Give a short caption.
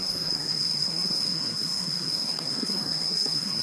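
Insects droning: one steady, high-pitched, unbroken whine over a low background hiss.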